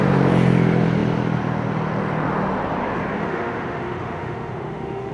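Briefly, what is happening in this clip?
Street traffic.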